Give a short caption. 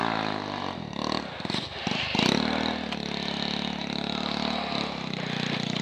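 Dirt bike engine revving up and down as it is ridden over rough ground.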